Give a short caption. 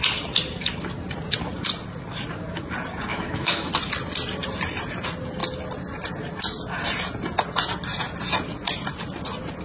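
Close-up eating sounds: wet chewing and mouth clicks throughout.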